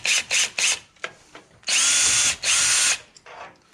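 Ryobi cordless drill/driver with a long Phillips bit backing out a screw: the motor whines in two short bursts a little after the middle, after a quick run of clicks in the first second.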